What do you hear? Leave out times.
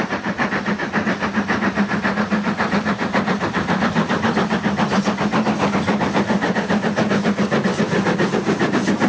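LMS Fowler 4F 0-6-0 steam locomotive working a passenger train, its rapid exhaust beats growing steadily louder as it approaches and passes.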